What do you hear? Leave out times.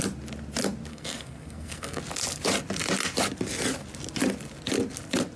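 Hands stretching, pulling and pressing slime, giving a steady run of small sticky crackles and pops as it tears and squishes.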